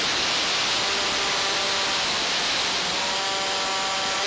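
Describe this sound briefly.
Onboard sound of a Funjet electric model jet in flight: loud rushing hiss from the airflow over the model, with the electric motor and propeller whine on top.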